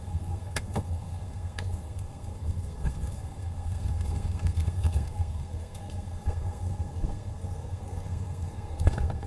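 Riding noise from a bicycle-mounted camera: wind buffeting the microphone and tyres rolling on a paved trail, a steady low rumble. A few sharp clicks come about half a second in and again near the end.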